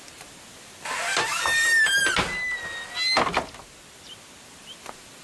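A drawn-out wooden creaking squeal with scraping, starting about a second in and lasting about two and a half seconds in two parts.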